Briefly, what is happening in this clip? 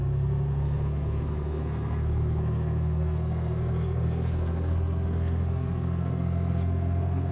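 Cummins L10 diesel engine of a Leyland Olympian bus, driving through a Voith DIWA automatic gearbox, running steadily under way, heard inside the passenger saloon.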